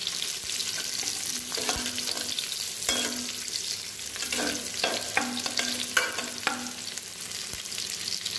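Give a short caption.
Sliced shallots and garlic cloves sizzling steadily in hot oil in a deep pan. A spatula scrapes and knocks against the pan at irregular moments as they are stirred.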